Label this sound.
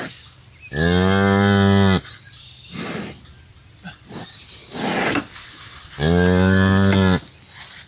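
cow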